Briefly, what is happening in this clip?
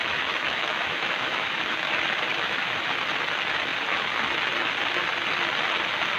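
Steady rain falling on dense garden shrubs and their leaves: an even, unbroken hiss.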